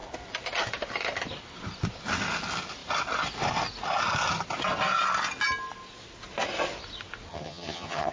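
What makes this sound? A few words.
dishes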